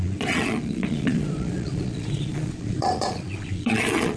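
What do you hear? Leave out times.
A low engine drone passes.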